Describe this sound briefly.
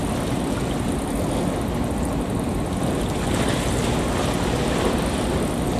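Steady outdoor rumble and hiss of wind on the microphone and water at the waterside, with a faint steady hum underneath and a few small knocks.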